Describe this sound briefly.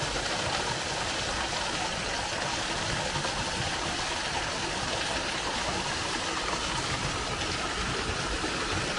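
Falling water of a mountain waterfall, a steady rushing hiss.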